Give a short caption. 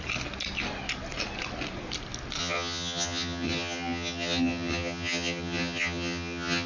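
Crisp fried fritter of shredded banana and sweet potato being bitten and chewed close by, a run of faint, irregular crunchy crackles.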